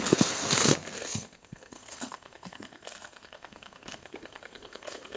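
Rustling handling noise for about the first second, then faint, irregular light clicks.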